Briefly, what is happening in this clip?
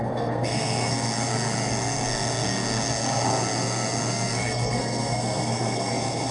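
Tattoo machine buzzing steadily while its needle lines a tattoo on skin.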